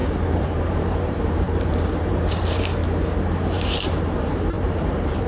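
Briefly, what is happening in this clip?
An orange being peeled by hand: short, faint crackles and snaps of peel and pith tearing away, scattered irregularly, over a steady low hum.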